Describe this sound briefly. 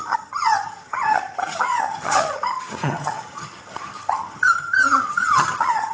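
Puppies whining and whimpering in short, high-pitched calls that rise and fall, one after another, with scattered knocks and scratching.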